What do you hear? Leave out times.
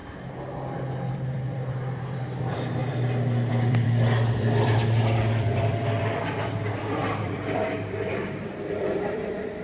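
Engine drone passing by.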